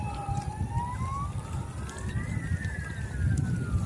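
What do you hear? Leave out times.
Emergency vehicle siren wailing.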